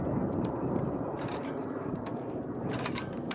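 Scraping and clicking from a small Gamefisher outboard motor's pull-start cord and cowling being worked by hand, in short bursts near the start, about one and a half seconds in and again near the end. Under them runs a steady engine drone.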